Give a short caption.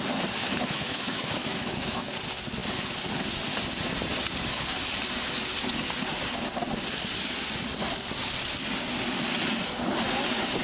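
Dog sled running over rough glacier snow and ice: the runners scrape and rattle continuously, and the unsprung sled frame knocks with many small jolts.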